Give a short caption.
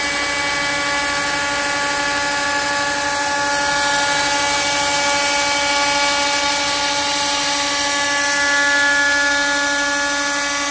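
Cybertronic CNC router spindle running with a steady high whine over the hiss of the dust extraction, as a cone-shaped bit mills the raised edge of a solid-wood panel.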